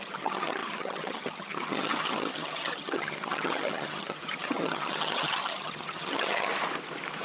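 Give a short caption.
Double-bladed kayak paddle stroking through calm sea water.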